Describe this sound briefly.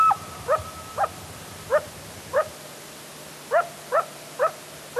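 Animal calls.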